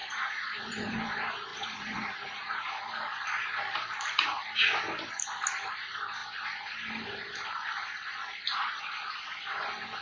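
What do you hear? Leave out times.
Close-miked wet chewing and mouth sounds of a person eating fries and a burger.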